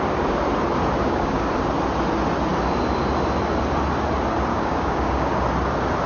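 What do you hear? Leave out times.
Steady ambient rumble and hiss of an open-air railway platform, with a low hum underneath and no train arriving.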